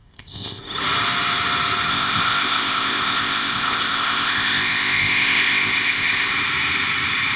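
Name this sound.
vacuum cleaner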